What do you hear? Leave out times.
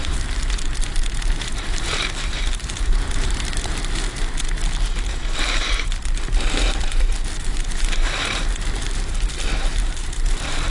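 Wind rumbling on a helmet or action-camera microphone during a fast downhill run, over the hiss and scrape of edges sliding and carving across snow, the scraping swelling in surges several times as the rider turns.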